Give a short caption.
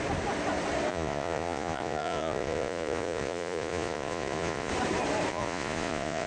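Whitewater rushing around a rapids-ride raft: a loud, steady rush of water, with riders' voices calling out over it now and then.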